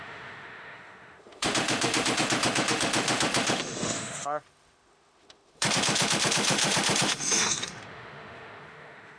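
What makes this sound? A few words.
machine gun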